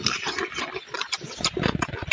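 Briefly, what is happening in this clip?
Close-up chewing and lip-smacking of a person eating with his fingers: an irregular run of wet clicks and smacks.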